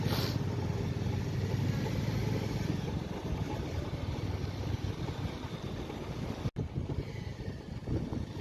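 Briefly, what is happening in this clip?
Motorcycle engine running steadily while riding along a road, with road and wind noise.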